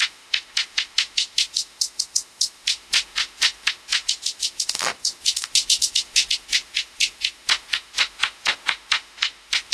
Utena, Lithuania, bats echolocating
bats echolocating in the park of the town
18 April 2019, 22:10